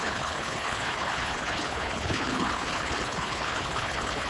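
Chicken strips with onion and bell pepper sizzling steadily in an electric skillet under melting cheese slices.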